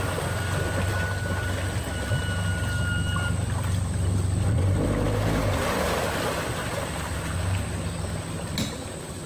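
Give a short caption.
A small boat motor humming low and steady.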